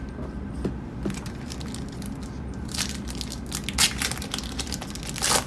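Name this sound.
card pack wrapper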